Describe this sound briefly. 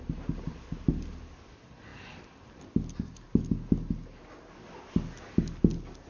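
Quick, soft, dull knocks and taps in irregular clusters.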